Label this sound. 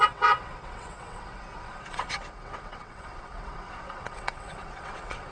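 car horn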